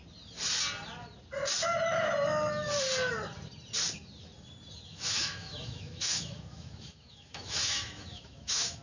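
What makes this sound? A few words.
shovel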